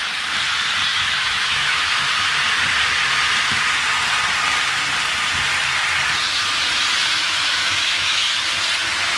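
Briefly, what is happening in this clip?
HO scale model trains running on sectional track: a steady rushing hiss of wheels on rails, with a faint whine that comes and goes.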